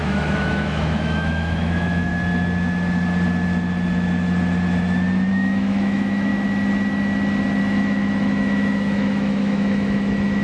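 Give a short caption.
Case IH combine's diesel engine running up to full throttle.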